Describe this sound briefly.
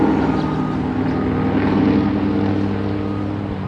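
Road traffic crossing the tracks.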